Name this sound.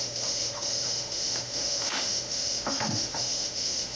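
robot motor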